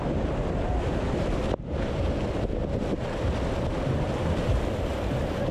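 Rushing whitewater churning around a canoe's hull, with wind buffeting the action-camera microphone. The sound cuts out for an instant about one and a half seconds in.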